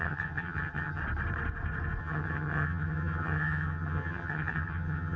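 Logbullet miniforwarder's small engine running steadily while the machine drives along.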